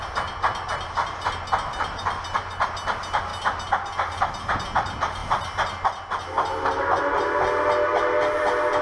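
Railroad crossing bell ringing steadily, about three strokes a second. About six and a half seconds in, the chime steam whistle of Grand Canyon Railway 2-8-2 locomotive 4960 starts one long blast, a chord of several notes held steady.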